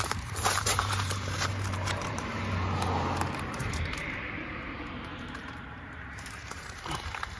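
A road vehicle's engine running with a steady low hum that swells about three seconds in, stops about four seconds in, and then fades away. A few sharp clicks come near the end.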